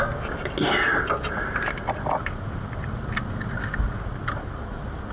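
Scattered light clicks and rustles of hands working an oxygen sensor's wiring and plastic connector clip, with a slightly longer rustle about half a second in.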